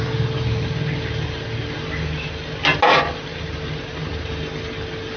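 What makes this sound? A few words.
knife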